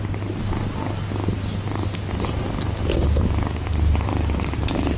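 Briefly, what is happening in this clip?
Cat purring softly and steadily while kittens nurse, with faint rustling and small clicks.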